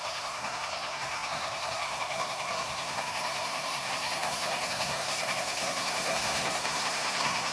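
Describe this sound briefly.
HO-scale model trains running on the layout.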